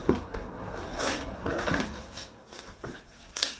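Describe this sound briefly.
Cardboard packaging being handled and opened: irregular rustles, scrapes and clicks.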